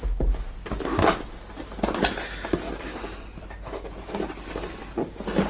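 A small cardboard camera box being handled and opened: scattered rustles, scrapes and a few light knocks as the seal is broken and the lid is lifted.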